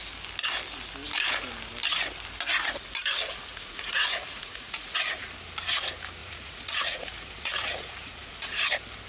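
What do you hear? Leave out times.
Onion-tomato masala sizzling on a large flat tawa.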